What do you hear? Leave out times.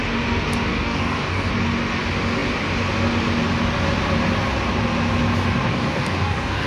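Steady hum of a small car's engine idling.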